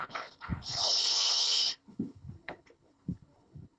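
A few short puffs of breath noise into a microphone, then a loud hiss of breath about a second long that cuts off sharply; faint clicks follow.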